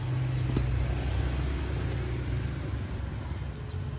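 Street traffic: a motor vehicle's engine running close by as a steady low hum, louder in the first couple of seconds and then easing off, with a few faint clicks.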